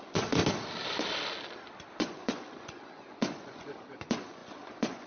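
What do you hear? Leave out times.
Aerial fireworks going off: an irregular series of about twenty sharp bangs, some in quick clusters.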